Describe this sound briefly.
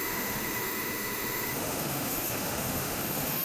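MH-60S Seahawk helicopter running, a steady whine from its twin turboshaft engines and gearbox over the rotor noise, heard from inside the cabin.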